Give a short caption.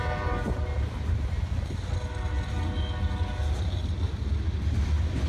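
Diesel locomotive multi-chime air horns sounding in several sequences of blasts, from different trains cut one after another. The first is a third-generation Nathan K5HL five-chime horn. Between and under the blasts, locomotive engines and a passing freight train's wheels rumble.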